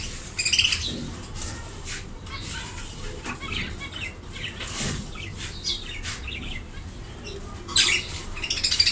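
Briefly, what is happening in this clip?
Budgerigars chattering and chirping.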